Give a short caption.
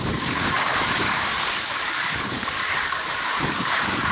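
Skis sliding and scraping over snow while skiing downhill, with wind rushing on the microphone; a steady hiss that swells and eases.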